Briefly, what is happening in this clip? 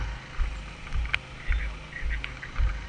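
Walking footsteps.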